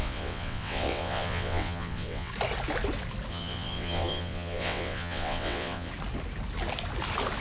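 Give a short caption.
Small waves lapping against the shore at the water's edge: an irregular run of soft splashes over a steady low rumble.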